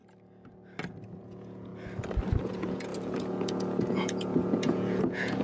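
Small clicks and knocks of fishing gear being handled on a kayak, over a steady low hum that grows slowly louder.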